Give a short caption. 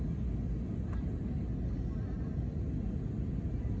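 Steady low roar of an Airbus A320neo's engines and airflow, heard from inside the passenger cabin in flight.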